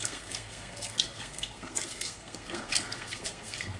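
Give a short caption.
Sulphuric acid draining and splashing out of the cell openings of an old AGS GX 132 lead-acid battery tipped onto a tiled floor, the electrolyte being emptied out. Scattered clicks and knocks of the plastic case being handled.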